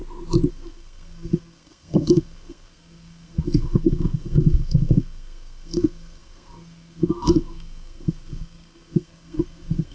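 Computer keyboard being typed on: irregular soft key clicks and thumps in short bursts, with a faint steady hum underneath.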